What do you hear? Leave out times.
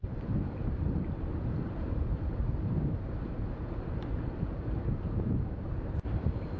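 Wind buffeting the camera microphone: a low, rumbling rush that rises and falls in gusts.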